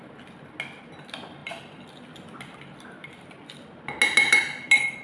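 A metal spoon stirring sauce in a white ceramic bowl, scraping and clicking against the sides. About four seconds in comes a quick run of louder clinks of spoon on bowl that ring briefly.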